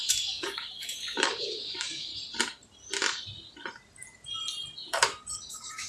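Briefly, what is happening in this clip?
Pieces of sun-dried clay pot being bitten and chewed: a string of sharp, irregular crunches close to the mouth.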